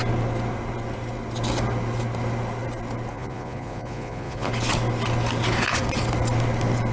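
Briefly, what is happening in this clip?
A small paper DVD booklet being handled and its pages turned: scattered rustles and soft clicks.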